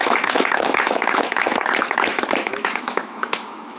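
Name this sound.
clapping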